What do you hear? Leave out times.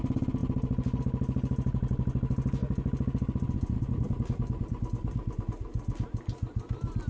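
Royal Enfield Bullet's single-cylinder engine running at low speed in a low gear, its exhaust beating fast and evenly.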